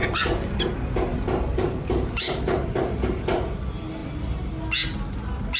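Small caged birds bathing in a plastic tub of water, wing-fluttering in it in short splashy bursts. Two weak bursts come early, a strong one about two and a half seconds in, and two strong ones near the end.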